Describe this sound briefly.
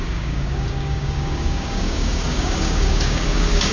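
Gas stove burner running under a pot of water, a steady low rumble with hiss.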